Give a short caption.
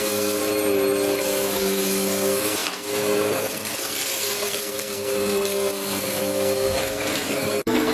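Upright vacuum cleaners running on carpet.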